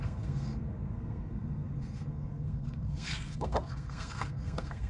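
Paper rustling as the glossy pages of a concert program are handled, a few brief crackles about three seconds in, over a steady low rumble.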